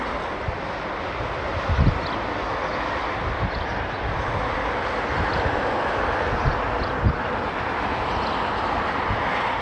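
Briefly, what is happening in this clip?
Boeing 747-8F freighter's four GEnx turbofan engines at high power during its take-off roll toward the listener.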